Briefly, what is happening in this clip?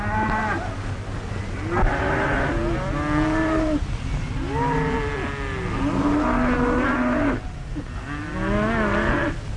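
A herd of cattle mooing, many overlapping calls one after another, over a steady low rumble.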